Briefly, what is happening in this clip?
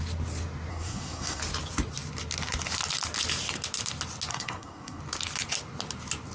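Handling of Pokémon trading cards, plastic card sleeves and a foil booster-pack wrapper.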